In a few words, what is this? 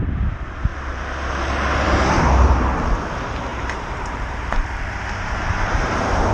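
wind noise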